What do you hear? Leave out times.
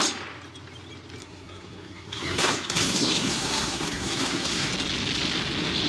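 War-film battle sound: a single pistol shot.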